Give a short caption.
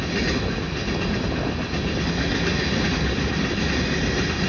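Freight train of covered hopper cars rolling past, a steady rumble of steel wheels running on the rails.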